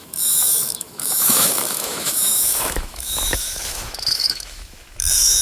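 Fishing reel ratcheting out line in repeated loud bursts as a hooked fish runs, starting just under half a second in, with knocks and low rumbling as the rod is grabbed and lifted.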